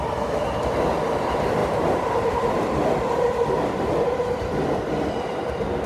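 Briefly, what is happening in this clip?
E231- and E233-series electric multiple-unit train pulling away from the platform and gathering speed. The traction motors' whine rises steadily in pitch.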